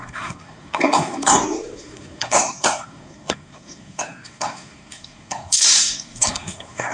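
Metal barrel bolt on a door being handled: a run of small metallic clicks, knocks and rattles, with a longer scrape of the bolt about five and a half seconds in.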